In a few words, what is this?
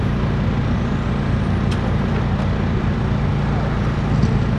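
RC car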